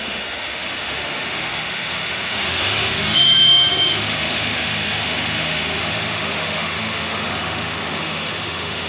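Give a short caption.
New Holland 3630 and John Deere 5210 tractor diesel engines running hard, rope-hitched to haul a loaded sugarcane trolley through deep mud.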